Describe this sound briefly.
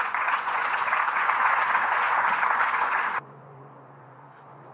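Tennis rallies: a ball struck by rackets in sharp, spaced hits.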